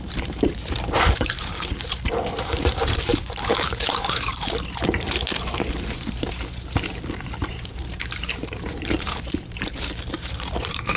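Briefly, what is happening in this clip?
Close-miked chewing of clear edible tape: irregular crinkly crunches and mouth clicks as the strips are bitten and sucked in.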